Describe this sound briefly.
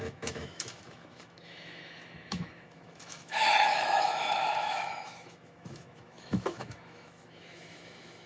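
Handling noise as a mug and a phone are moved about: a few sharp knocks and clicks, with stretches of rustling and scraping.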